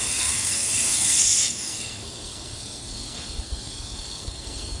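A train at the platform venting compressed air: a loud hiss that swells, then cuts off sharply about two seconds in. A low rumble continues underneath.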